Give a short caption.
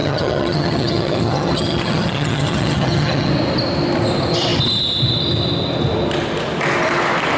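Basketball game sounds in a sports hall: the ball bouncing on the wooden floor, shoes squeaking and players' voices.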